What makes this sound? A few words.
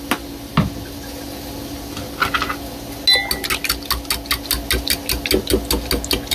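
fork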